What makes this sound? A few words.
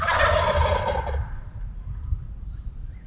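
turkey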